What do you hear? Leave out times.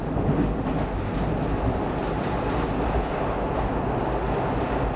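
Subway train running through a tunnel: a steady rumble of wheels on rails.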